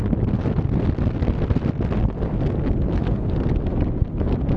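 Wind buffeting the camera's microphone: a loud, uneven rushing rumble.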